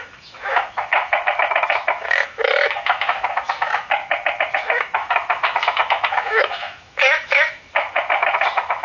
紅瓦厝山居民宿, Puli Township - Small ecological pool
Frogs chirping, Small ecological pool
Zoom H2n MS+ XY